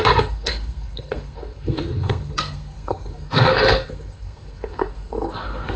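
Steel tip of a small screwdriver scribing a cutting line into an ABS plastic box along the edge of a 3D-printed jig: faint scratches and clicks, with one longer scrape about three and a half seconds in.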